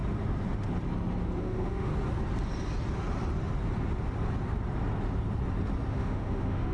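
Cabin noise of a Toyota GR Yaris driving at a steady speed: road and tyre noise with the 1.6-litre turbocharged three-cylinder engine running evenly underneath, heard from inside the car.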